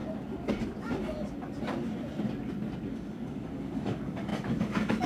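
Heritage railway carriage running along the line, heard from inside the coach: a steady rumble with the wheels clicking irregularly over the rail joints.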